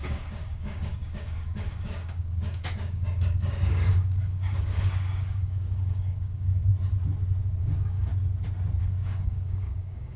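Inside a Mark 3 coach of a Class 43 HST on the move: a steady low rumble and hum of the running train, a little louder about three and a half seconds in, with a few sharp clicks and knocks from the wheels and running gear.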